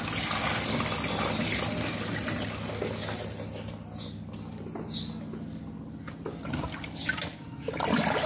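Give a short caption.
Thick fermented swiftlet-dung liquid poured from a plastic scoop into an electric sprayer's tank: a steady pouring splash that tapers off.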